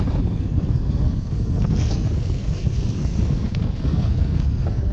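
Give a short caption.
Heavy wind buffeting the microphone of a GoPro Hero 6 Black as the rider speeds downhill on a snowboard, a dense, unbroken low rumble. Faint brief scrapes of the board over the snow come through now and then.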